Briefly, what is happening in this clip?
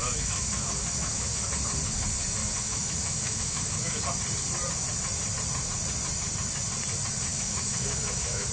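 Y1 diesel railcar under way, heard from inside at the front: a steady low rumble of engine and wheels on the track under a constant hiss.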